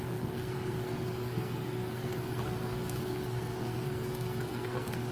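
Pork broth boiling in a stainless-steel stockpot on a gas burner, a steady bubbling with a constant low hum underneath. A few faint taps of the spatula against the pot as it is stirred.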